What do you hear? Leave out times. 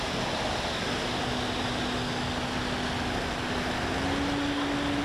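Carbon-Z Cub RC plane's electric motor and propeller humming at a steady pitch under heavy wind rush on the onboard camera's microphone.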